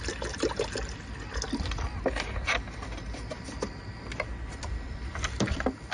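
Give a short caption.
Water being poured into an electric pot (electric kettle) to refill it, with sharp clicks and knocks from the lid and container being handled. A steady low rumble runs underneath.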